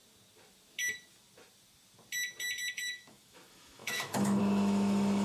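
Combination microwave-grill oven being set: a single keypad beep, then a quick run of about five beeps, then one more. The oven starts about four and a half seconds in and runs with a loud, steady hum.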